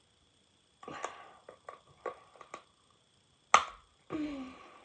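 Breathy sniffing or breathing sounds and a short falling hum from a person holding a small item to her face. Several small clicks come from the item, with one sharp, loud click about three-quarters of the way through.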